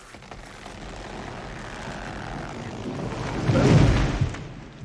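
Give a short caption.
Two-man crosscut saw cutting through a tree trunk in quick strokes.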